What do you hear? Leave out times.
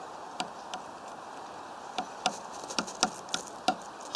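Great spotted woodpecker pecking at food through a plastic mesh feeder: irregular sharp taps and clicks, coming in quick clusters, over a steady faint hiss.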